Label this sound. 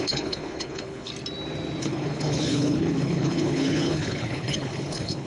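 metal parts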